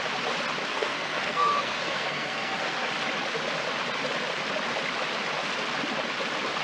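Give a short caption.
Stream water running and splashing over small stone ledges and falls, a steady rushing.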